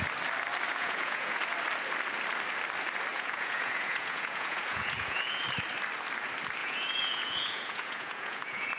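Audience applauding steadily, with a few short cheers or whistles above it, easing off near the end.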